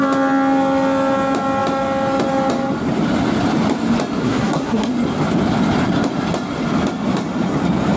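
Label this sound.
train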